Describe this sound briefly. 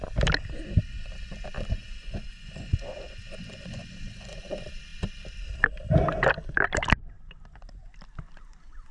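Underwater sound through an action camera's housing: muffled water movement with a steady low rumble, broken by many sharp knocks and clicks as a diver handles speared fish on a stringer.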